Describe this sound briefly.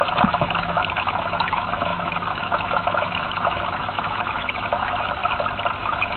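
Water trickling and splashing steadily.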